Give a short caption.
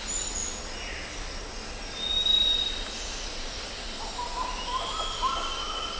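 Tropical rainforest birds calling over a steady high hiss of insects.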